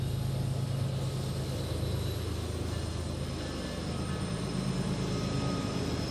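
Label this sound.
freight train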